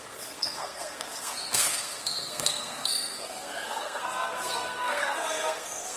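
A basketball knocking on a hard outdoor concrete court, a few sharp knocks with the loudest a little before halfway, as a player handles the ball at the free-throw line. Young players' voices rise near the end.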